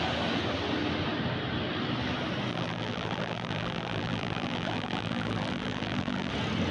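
Street traffic: cars and motorbikes passing on a busy city road, a steady rumble and hiss of engines and tyres that cuts off suddenly near the end.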